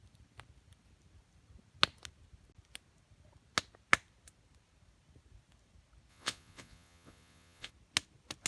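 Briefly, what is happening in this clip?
Small wood fire crackling.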